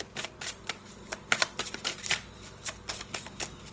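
A tarot deck being shuffled by hand: a run of sharp, irregular card clicks and slaps, several a second.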